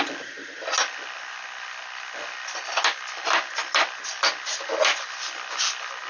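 Sawn hardwood cutting-board strips being handled and set down on a workbench, knocking against each other and the tabletop: two single knocks in the first second, then a quick run of about six knocks between three and five seconds in.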